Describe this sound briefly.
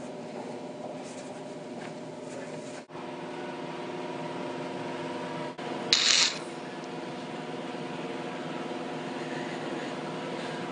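Steady machine hum with several held tones, like a fan or blower running.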